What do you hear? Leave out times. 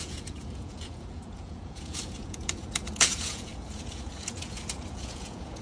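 Handling noise from a netted grapevine: scattered rustles and light clicks as grape bunches, leaves and netting are pushed aside and pulled.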